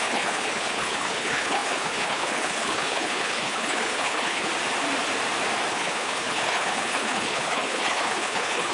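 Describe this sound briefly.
Steady rushing background noise with indistinct chatter of people talking.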